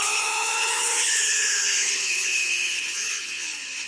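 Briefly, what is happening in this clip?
Traxxas T-Maxx 3.3 nitro RC truck's small two-stroke glow engine revving up and down in high-pitched sweeps as it is driven, several throttle bursts in a row.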